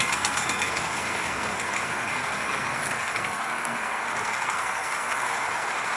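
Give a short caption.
Steady, loud rushing noise of engines.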